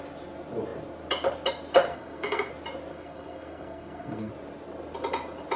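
Light metallic clicks and clinks from a small screwdriver turning screws among the steel wire struts of a model plane's float landing gear. They come in two clusters, about a second in and again near the end.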